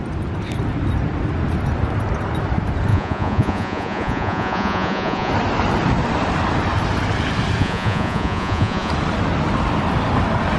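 Steady road traffic noise, growing slightly louder over the first half and then holding steady.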